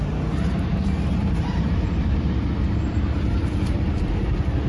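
Steady low outdoor rumble with no clear events standing out.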